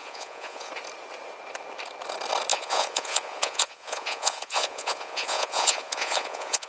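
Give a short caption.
A small box-cutter knife scoring and cutting a mica card along a steel square, heard as faint scratching with scattered light clicks from the blade, the square and the card being handled.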